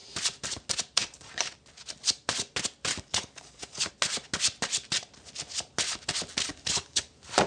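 A deck of gilded tarot cards being shuffled by hand: a quick, uneven run of light card slaps and flicks, several a second.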